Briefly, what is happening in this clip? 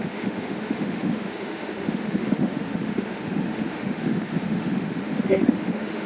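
Silk sari fabric rustling and swishing steadily as it is unfolded, lifted and draped by hand.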